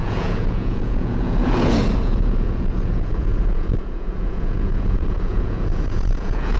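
A car driving along a paved road, heard from inside: a steady low rumble of road and engine noise, with three short louder rushes of air or tyre hiss swelling and fading.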